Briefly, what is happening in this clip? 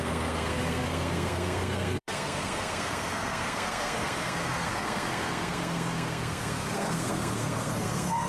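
Large diesel intercity buses running past on a hill road, with motorcycle and car traffic, at a steady loudness interrupted by two brief drops.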